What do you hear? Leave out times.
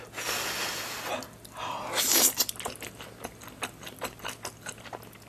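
Close-miked eating of spicy Buldak stir-fried noodles with corn and cheese: wet chewing and mouth clicks throughout, broken by a few longer noisy slurps of noodles.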